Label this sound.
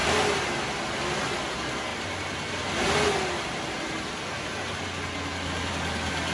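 truck engine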